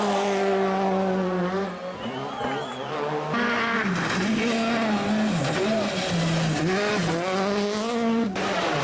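Rally cars' turbocharged four-cylinder engines at high revs, cut together from several clips. First an engine held steady near the limiter with tyres squealing as a car spins; then engines revving up and dropping back again and again through gear changes and lifts.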